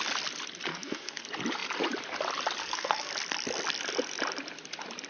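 Hooked char thrashing at the water's surface near the bank, with irregular splashes and slaps as it is brought to a landing net.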